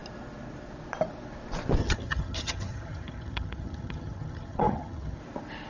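Cat eating from a stainless steel food bowl: scattered clicks and knocks, a cluster about one and a half seconds in, and a single sharp knock with a short ringing tail about four and a half seconds in.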